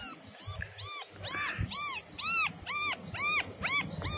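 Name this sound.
kitten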